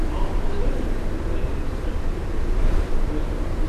Recorded outside on the balcony of a cabin on Deck 5 enroute to New York. The QM2 tests her whistles and fog signals at noon every day followed here by a distant version of passenger information over the communication system in the interior of the ship. The fog signals are at the bow and the main whistle on the funnel nine decks above. The Atlantic passing at 24 knots is the background sound.
MixPre 3 with 2 x Beyer Lavaliers.